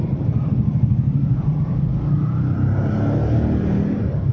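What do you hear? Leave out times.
A car driving on a town road: steady engine hum and road noise.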